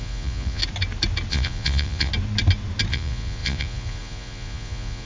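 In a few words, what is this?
floor jack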